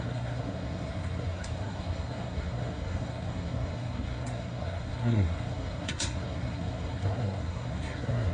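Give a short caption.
Steady low background hum with a few light clicks of small metal reel parts being handled.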